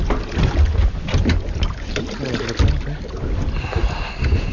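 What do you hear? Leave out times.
Wind buffeting the microphone on a small open boat: an uneven low rumble with scattered sharp clicks and knocks.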